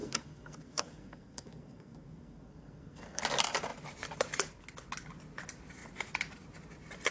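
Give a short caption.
Scattered small clicks and scrapes of DDR3 SODIMM RAM modules being handled and slid in and out of an iMac's memory slot.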